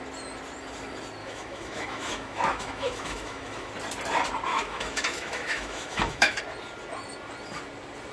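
A dog whimpering in short bursts through the middle of the stretch, with two sharp clicks close together a little after five and a half seconds in.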